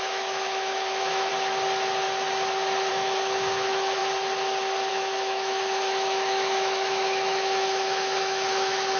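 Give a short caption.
CNC router spindle running with a steady pitched whine while its bit carves a V-carve sign into precision board (high-density urethane sign foam), with the rushing noise of the cut underneath.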